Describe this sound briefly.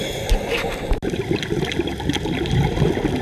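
Muffled underwater sound heard through a dive camera's housing: a scuba diver's regulator breathing.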